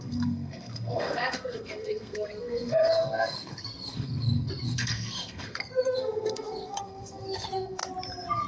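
Dogs whining and howling in long cries that slide up and down in pitch, with a string of short high squeaks in the middle and a long falling cry near the end.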